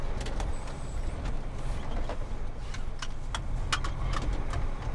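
Iveco Stralis's Cursor 13 diesel engine running steadily as the tractor unit moves off slowly without its trailer, heard inside the cab. Several sharp irregular clicks sound over the engine.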